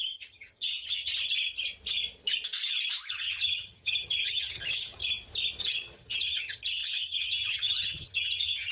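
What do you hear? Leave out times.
Budgerigars chattering and warbling without a break, a dense run of quick chirps and scratchy squawks.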